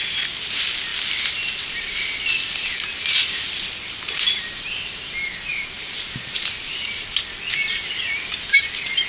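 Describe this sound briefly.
Birds chirping and singing in woodland, with scattered sharp clicks and rustles from a small folding shovel being handled and unfolded.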